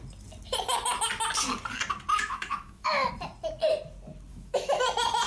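A baby laughing in several bursts.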